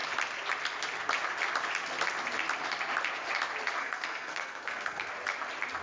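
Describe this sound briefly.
Congregation applauding, many hands clapping steadily.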